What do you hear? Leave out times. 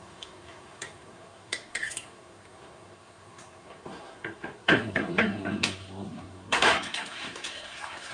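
A metal fork clinking and scraping on a ceramic dinner plate as someone eats.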